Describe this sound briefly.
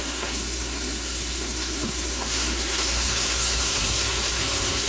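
Steady, faint sizzle of a pan heating on an electric stove, with a few soft wet sounds of hands mixing thin-sliced raw steak, onion and green pepper.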